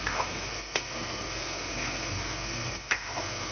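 Vegetables in coconut paste bubbling and sizzling in a metal pan, cooking down to dry off their water, as a metal ladle stirs through them. The ladle knocks sharply against the pan twice, about a second in and again near three seconds in.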